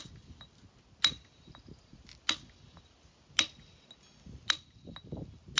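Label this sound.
hammer and chisel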